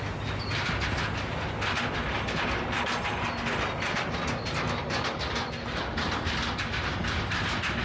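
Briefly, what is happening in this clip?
Train of towed Lint railcars rolling along behind a diesel shunter. The wheels click over rail joints throughout, over a steady low rumble.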